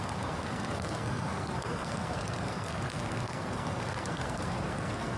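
Small wood campfire crackling: a few scattered sharp pops over a steady hiss.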